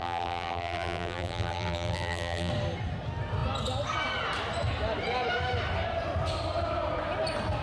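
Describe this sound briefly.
A basketball dribbled on a hardwood gym floor, thudding repeatedly under the chatter and shouts of the crowd and players, echoing in the gymnasium.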